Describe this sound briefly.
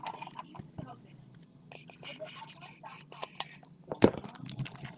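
Hands handling trading-card boxes and their packaging: scattered crinkles, scrapes and clicks.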